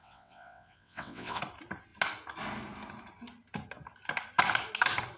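A plastic bottle crackling and soil crunching as the bottle is pushed upside-down into a plant pot: irregular clicks and crinkles, loudest in a burst near the end.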